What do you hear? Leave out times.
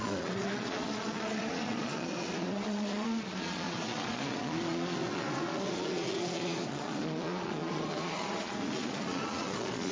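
Several BriSCA F2 stock car engines running hard as the pack races past, their notes overlapping and rising and falling as the cars accelerate and lift.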